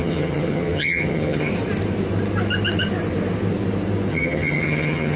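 Short high-pitched chirps, with a louder rising one about a second in and a quick run of them around three seconds in, over a steady low hum.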